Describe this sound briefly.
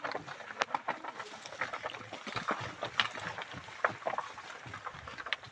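Bullock cart rolling slowly over a dirt yard: irregular clip-clop of the two bullocks' hooves mixed with knocks from the wooden cart and its yoke.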